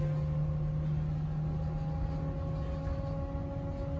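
Gillig trolleybus's Kiepe electric traction drive whining as the bus picks up speed: several steady tones creep slowly upward in pitch over the rumble of the road, heard from inside the cabin. A low hum drops out about halfway through.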